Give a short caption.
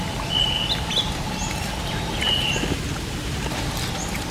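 Outdoor ambience.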